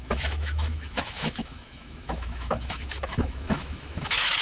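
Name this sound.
spray can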